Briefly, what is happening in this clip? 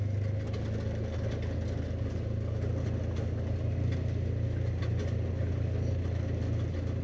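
ATV engine running at a steady pace while the quad travels along a dirt road, a continuous drone with no breaks.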